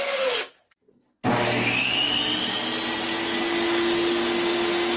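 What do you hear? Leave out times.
Electric power saw cutting wood: a few short bursts that stop sharply.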